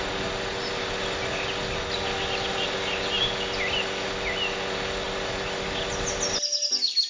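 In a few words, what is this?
aerial work platform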